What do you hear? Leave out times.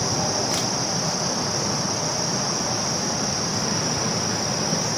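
Steady, high-pitched chorus of crickets, one unbroken outdoor drone.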